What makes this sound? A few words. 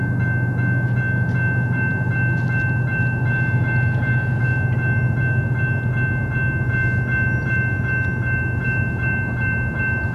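train horn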